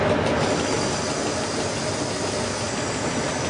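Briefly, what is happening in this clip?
Running noise inside the cab of an EU07 electric locomotive moving along the track: a steady rumble and hiss.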